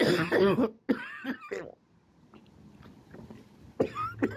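Loud, close non-speech vocal sounds from a person, like coughing: two short bursts in the first two seconds and a third about four seconds in.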